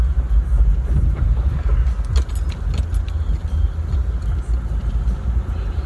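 Car cabin noise while driving: a steady low rumble from the engine and tyres. About two seconds in comes a brief run of light, jingly clicks.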